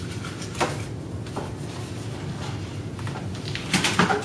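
A large hardcover picture book being handled and opened against a whiteboard easel. A single light knock comes about a second in and a fainter one shortly after. Near the end, a cluster of louder knocks and rubbing comes as the cover is swung open and the pages are spread flat.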